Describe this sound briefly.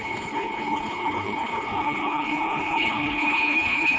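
Film soundtrack heard through loudspeakers.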